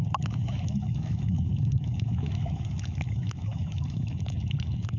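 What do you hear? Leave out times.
Water sounds picked up by a phone held underwater while snorkeling: a muffled, steady low rumble and gurgle.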